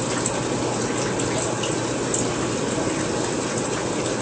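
Steady running and bubbling of aquarium water from the tank's filtration.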